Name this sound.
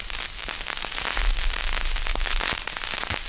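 vinyl record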